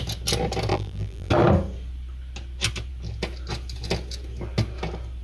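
Light clicks and taps of a wire and a screwdriver against a GFCI outlet's terminal screw as the hot wire is fastened, with one louder bump about one and a half seconds in.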